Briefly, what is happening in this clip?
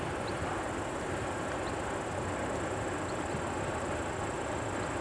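TEM18 diesel shunting locomotive engine running with a steady rumble.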